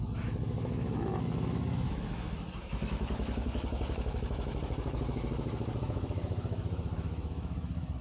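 A small engine running with a fast, even putter. It grows louder about a second in, dips briefly, swells again around the middle and fades slightly near the end.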